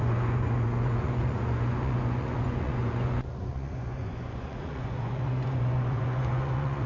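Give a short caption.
Mercedes A45 AMG's turbocharged 2.0-litre four-cylinder engine and exhaust, heard in several abruptly cut stretches.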